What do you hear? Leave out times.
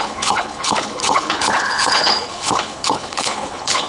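Chinese cleaver chopping ginger and scallions on a thick round wooden chopping block.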